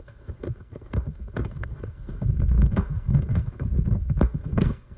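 Close-up handling noise from a cat pressing and rubbing its furry body against a phone, with irregular knocks and bumps over a low rumble that grows heavier midway through.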